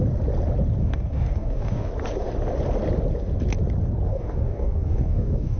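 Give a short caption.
Wind buffeting the microphone as a steady, loud low rumble, with the sea surging behind it and a few faint ticks.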